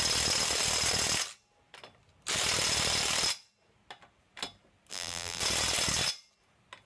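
Cordless impact driver with a socket running wheel lug nuts tight in four bursts of about a second and a half each. Short clicks of the socket and nuts come in the gaps between bursts.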